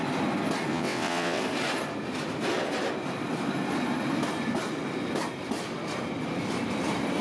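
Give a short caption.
Freight train of flat wagons loaded with shipping containers passing, a steady rolling rumble with irregular clicks from the wheels over rail joints.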